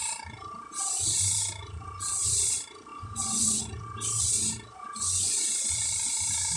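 Airbrush spraying pink paint in about six short bursts of hiss as the trigger is pressed and released, the longest near the end, with a low rumble underneath.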